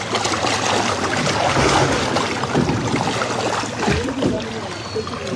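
Floodwater sloshing and splashing with steady movement through it.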